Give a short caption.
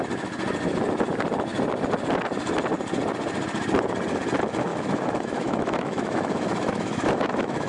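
Wind buffeting a mobile phone's microphone from a moving vehicle: a loud, steady, gusty rush with the vehicle's road noise underneath.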